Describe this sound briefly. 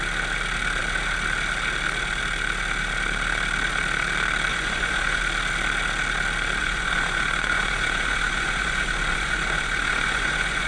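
Propeller aircraft's engine idling steadily on the ground, its propeller turning, with no change in speed.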